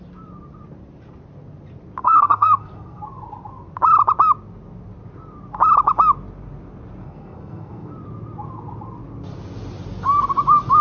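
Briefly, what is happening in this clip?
Zebra dove (perkutut) cooing. A fast run of soft, evenly spaced notes opens.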